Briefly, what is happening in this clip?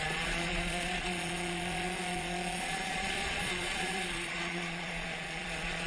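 Shifter kart's two-stroke engine running hard on a lap, heard from on board. Its pitch climbs and falls back again and again as the gears are run up and down through the corners.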